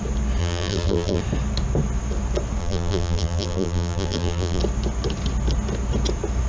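Irregular light metal clicks and taps of a screwdriver and small steel parts against a Colt Detective Special revolver's frame as its side-plate screws are taken out. The loudest clicks come about half a second in, over a low steady hum.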